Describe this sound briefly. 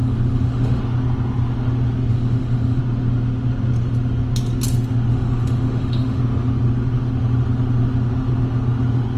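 Steady low machinery hum.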